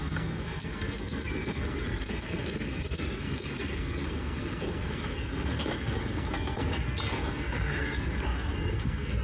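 Busy street ambience: a steady low rumble of traffic with bursts of light rattling and clicking.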